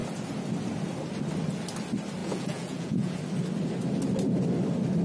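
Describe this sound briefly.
Rain falling during a night thunderstorm, with rumbles of thunder.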